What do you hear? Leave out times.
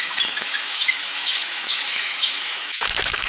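Swiftlet calls from a 'suara inap' lure recording, the overnight-roosting call played in swiftlet houses to keep the birds there: dense, very rapid clicking chirrs with thin high twittering whistles.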